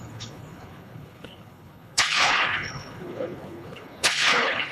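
Two shots from a suppressed Benjamin air rifle, about two seconds apart. Each is a sharp crack that tails off over about half a second.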